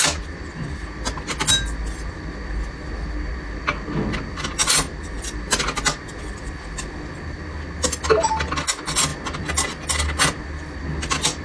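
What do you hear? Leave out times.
Metal automatic-transmission parts clinking and tapping as clutch plates and a clutch drum are handled and fitted into the aluminium case: scattered sharp clicks.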